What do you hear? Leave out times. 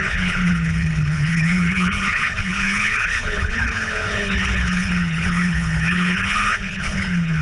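TM KZ10B 125cc two-stroke shifter kart engine at race pace, heard onboard; its note dips and climbs again and again as the kart brakes into and accelerates out of the corners.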